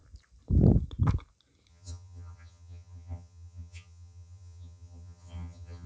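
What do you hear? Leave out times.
Close-miked wet mouth sounds of eating a soft banana: chewing with many small lip smacks and wet clicks.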